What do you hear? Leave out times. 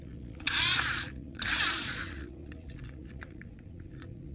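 Plastic toy monster truck handled and turned over in the hands.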